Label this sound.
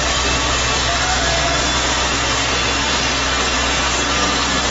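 machine hum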